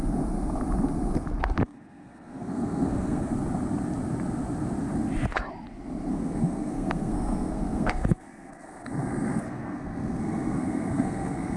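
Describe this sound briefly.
Rushing white water pouring over a river weir, heavy with wind and water noise on the camera's microphone. The sound drops away abruptly a few times and comes straight back.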